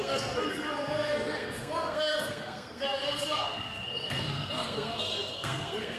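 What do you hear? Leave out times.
Basketball bouncing on a hardwood gym floor during play, with players' voices echoing in a large hall.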